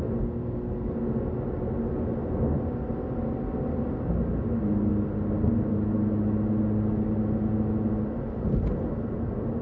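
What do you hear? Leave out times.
Hyundai Veloster N's turbocharged 2.0-litre four-cylinder engine and exhaust, heard from inside the cabin under hard acceleration at high revs, with road rumble underneath.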